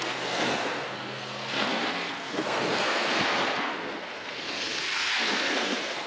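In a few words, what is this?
waves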